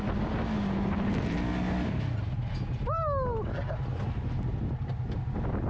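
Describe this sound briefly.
Polaris RZR side-by-side's engine revving in repeated surges, its pitch climbing and dropping as the throttle comes on and off, over a steady rush of ride noise.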